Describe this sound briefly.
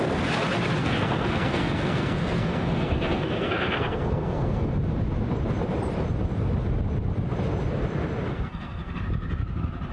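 NZR Ww class steam tank locomotive hauling a passenger train past, with rapid exhaust beats and the clatter of wheels over rail joints.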